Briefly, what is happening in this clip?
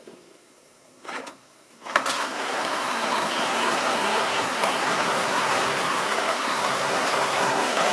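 Model railway train running past on its track.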